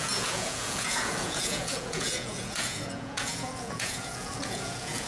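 Food sizzling on a teppanyaki griddle, a steady hiss with short scrapes and clinks of metal utensils every second or so.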